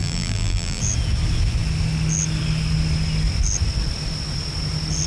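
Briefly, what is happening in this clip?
Outdoor pond-side ambience.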